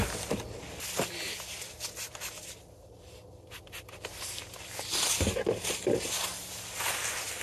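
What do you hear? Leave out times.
Handling noise.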